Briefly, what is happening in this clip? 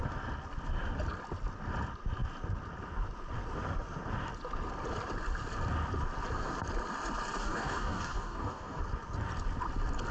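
River water lapping and gurgling against a kayak, with steady low thumps of wind and movement on the GoPro's microphone.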